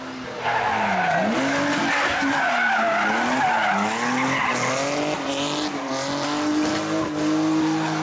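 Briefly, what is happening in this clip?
A BMW E30 rally car's engine revving hard, its pitch dipping and climbing again several times as the throttle is lifted and reapplied through the corner.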